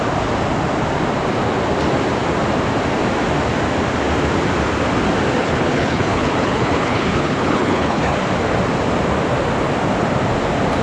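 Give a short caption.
Mandakini river's fast mountain water rushing, a steady, unbroken noise.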